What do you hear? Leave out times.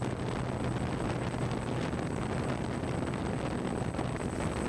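Multirotor drone's motors and propellers hovering, heard from its own onboard camera: a steady low hum under a loud, even rushing noise, with a faint high whine.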